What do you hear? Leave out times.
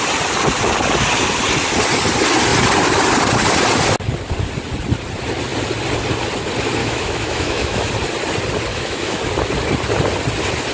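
Rough sea waves breaking and washing over shoreline rocks in repeated surging swells, with wind buffeting the microphone.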